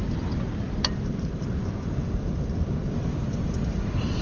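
Wind rumbling steadily on the microphone, with a single sharp click about a second in.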